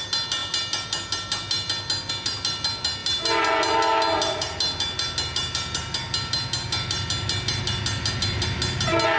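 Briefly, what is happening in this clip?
Railroad crossing bells ringing in a fast steady pulse as the gates come down.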